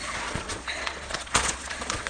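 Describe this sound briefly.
Newspaper pages rustling and crinkling as a puppy bites and tugs at them, with a run of short, sharp crackles.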